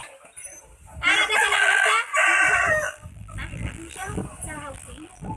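A rooster crowing once, a loud call of about two seconds with a short break before its last part.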